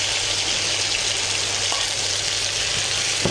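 Sliced onions sizzling in hot oil in a non-stick pan, a steady frying hiss, with a spatula stirring them and a light knock or two near the end.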